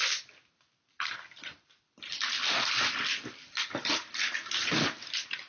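Hard plastic comic grading slabs and their clear plastic bags being handled: a few short rustles and clacks, then a longer stretch of crinkling and knocking plastic in the second half.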